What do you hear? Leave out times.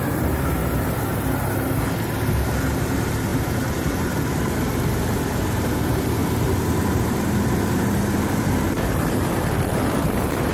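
A 30 hp long-tail boat motor and a 24 hp mud motor running at speed together, a steady loud engine drone with water rushing under the hulls.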